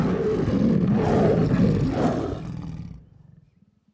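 A lion roaring: one long, loud roar that fades away about three seconds in.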